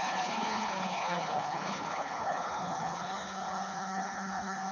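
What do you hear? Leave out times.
Chainsaw running at full throttle while cutting through a log in a timed race, its pitch sagging under load and recovering several times.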